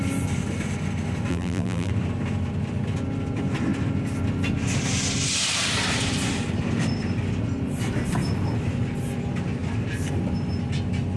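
Diesel engine and hydraulics of a demolition machine fitted with a hydraulic shear, running steadily as heard from inside its cab. About halfway through, a harsh, louder rush of noise swells for about a second as the shear works on the ATM.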